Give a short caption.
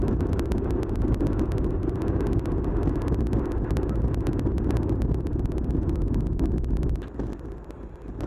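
Steady road and engine noise of a moving car heard from inside the cabin, a dense rumble peppered with small clicks.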